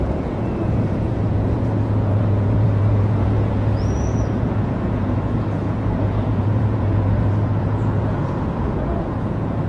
Boulevard Jules Guesde, Saint-Denis, France - Outside Église Saint-Denis-de-lEstrée
This recording is one of a series of recording, mapping the changing soundscape around St Denis (Recorded with the on-board microphones of a Tascam DR-40).